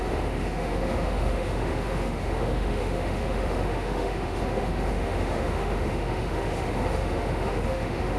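A river boat's engine running steadily, an unchanging low drone.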